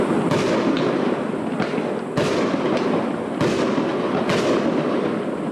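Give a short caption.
Aerial fireworks display.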